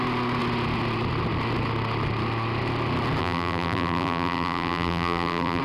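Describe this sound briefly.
Rotax Max 125cc single-cylinder two-stroke kart engine running hard on a lap, heard close up from the kart. Its pitch climbs steadily on the straights and drops back each time the driver lifts for a corner, several times over.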